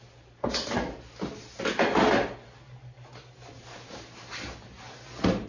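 Household knocks and bumps of things being handled in a small room, like a door, drawer or cupboard being moved: a cluster of knocks about half a second in, the loudest around two seconds in, and one last thump near the end.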